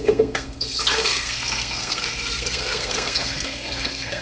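Lemonade being poured from a plastic pitcher into another container: a steady stream of liquid splashing in, starting about a second in after a few knocks of handling.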